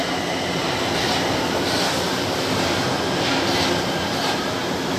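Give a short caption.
A São Paulo Metro Line 1 train running past on elevated track.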